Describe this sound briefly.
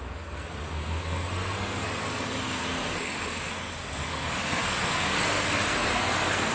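Heavy diesel trucks with lowbed trailers driving past close by: a steady low engine drone with tyre rush.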